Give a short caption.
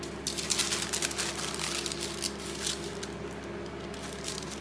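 Thin printed collage paper rustling and crinkling as it is handled and laid flat over the painting.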